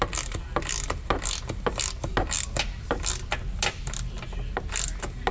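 Hand ratchet with a T30 Torx bit clicking as it turns a screw into a hawser bolt, in quick, slightly uneven clicks about three a second.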